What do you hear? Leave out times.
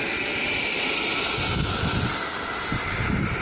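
Whine of the 90mm electric ducted fan on a Freewing T-45 RC jet as it taxis away down the runway.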